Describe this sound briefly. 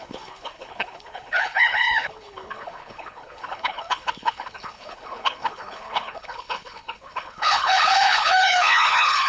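A flock of desi chickens clucking.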